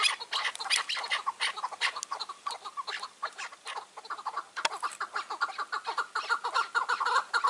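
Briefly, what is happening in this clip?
Chukar partridges calling.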